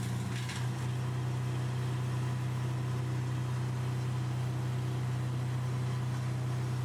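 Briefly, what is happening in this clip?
Engine-driven wood chipper running with a steady engine hum.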